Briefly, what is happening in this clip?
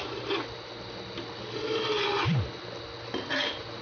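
Metal ladle stirring and scraping coconut milk as it cooks down in a metal pan, over a steady sizzle, with louder scrapes now and then and sharp clinks of the ladle against the pan. The coconut milk is being reduced, stirred constantly so it does not clump, into toasted coconut curds for a topping.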